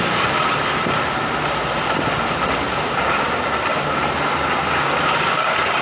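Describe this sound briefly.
Training sled dragged along a running track behind a sprinting man, a rough scraping rumble that grows louder as it comes closer.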